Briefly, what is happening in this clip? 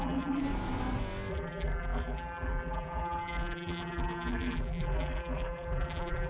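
Spec Miata's four-cylinder engine heard from inside the cockpit at racing revs. Its note falls as the car brakes for a corner.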